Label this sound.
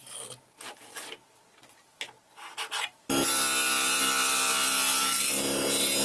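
table saw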